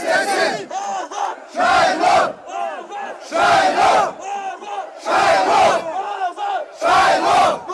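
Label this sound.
crowd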